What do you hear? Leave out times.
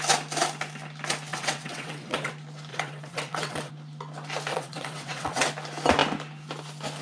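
Cardboard Pokémon card box being opened and its plastic packaging handled: a long irregular run of scrapes, clicks and crinkling rustles.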